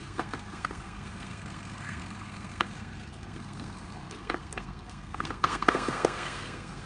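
Light clicks, taps and rustles of a cordless screwdriver's battery pack and a multimeter being handled while the battery terminals are found and probed. The clicks are scattered, with a busier cluster about five to six seconds in, over a low steady background hum.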